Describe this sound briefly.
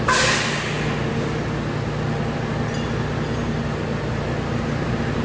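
New York City subway train sounds.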